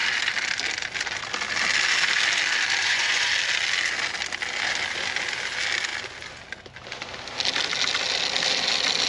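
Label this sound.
gravel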